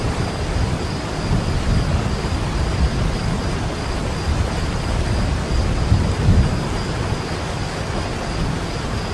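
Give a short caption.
Waterfall roar: a steady rush of falling water.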